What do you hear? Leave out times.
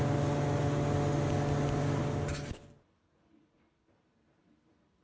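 Powder-coating booth machinery running steadily: a loud, constant hum over a rushing noise.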